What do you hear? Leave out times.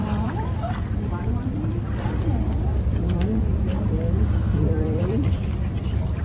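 Insects trilling: a steady, high-pitched buzz made of fast, even pulses.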